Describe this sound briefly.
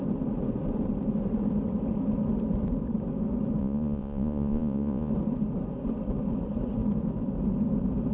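Steady rumble of wind on the microphone and tyre noise from a road bike being ridden at speed.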